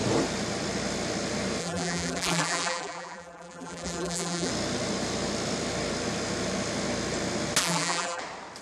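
Two shots from a .44 Magnum revolver, each a single sharp, loud crack with a short echo, about five and a half seconds apart: one near two and a half seconds in, the other near the end.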